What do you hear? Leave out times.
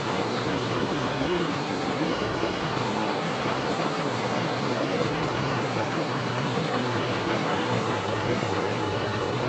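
Large engines running steadily in an engine room: a loud, unbroken machinery drone with a few steady tones held through it.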